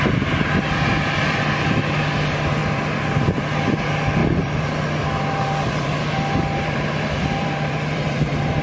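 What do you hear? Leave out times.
Boeing 737 jet engines running at taxi idle, a steady noisy rush.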